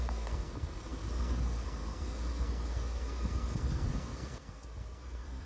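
2011 BMW X5 35i xDrive's straight-six engine idling, just started after sitting as a salvage wreck, with a few light knocks; the sound drops off about four seconds in.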